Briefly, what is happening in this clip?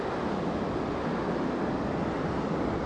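Pacific Ocean surf breaking on the beach, heard as a steady, unbroken wash of waves with no separate crashes standing out.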